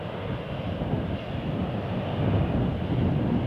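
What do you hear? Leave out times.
Steady outdoor rumble with a hiss, rising and falling gently in loudness, with no distinct events.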